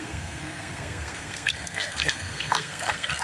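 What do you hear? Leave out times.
Shallow water splashing and trickling as a bass is released into it and swims off.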